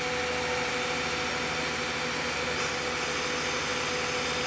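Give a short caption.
Turntable ladder truck's engine running at raised revs to power the ladder hydraulics as the ladder raises and extends.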